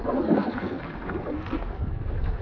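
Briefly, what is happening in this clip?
Kayak paddling on open lake water: the paddle swishing and splashing, with water lapping at the hull.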